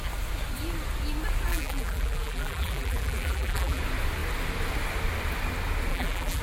Yangpu Park, Yangpu District - Walking through the park
Walking through the park, Binaural recording, Zoom H6+ Soundman OKM II